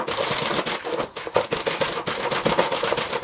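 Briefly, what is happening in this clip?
Paint roller rolled back and forth through paint over the ribbed grid of a plastic paint tray, making a rapid sticky crackling. The nap is being soaked so the paint works into it all the way through.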